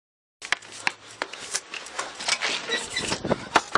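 About half a second of silence, then a rapid, irregular run of clicks and knocks from a handheld camera being moved about.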